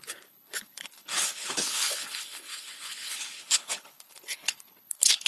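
Clear photopolymer stamps and their plastic sheet being handled: a soft crinkling rustle lasting about two seconds, then a few quick clicks and taps near the end.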